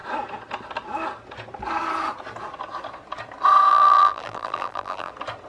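Cricut Joy cutting machine cutting vinyl: its motors whir in short, changing whines as the blade carriage moves across and the vinyl feeds in and out, with small clicks between moves. A louder, steady whine lasts about half a second around three and a half seconds in.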